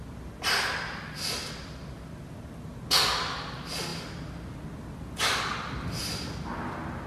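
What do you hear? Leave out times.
A man's hard breathing in time with dumbbell curl reps.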